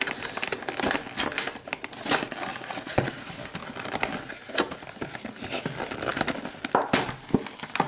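Clear plastic blister packaging crinkling and crackling as it is peeled open by hand from its cardboard backing, a dense run of irregular sharp crackles.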